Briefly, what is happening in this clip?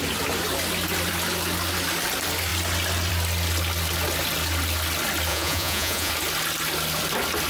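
Steady trickling and splashing of running water.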